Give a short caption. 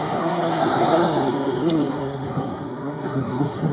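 2005 Sea-Doo RXT personal watercraft running at speed across the water.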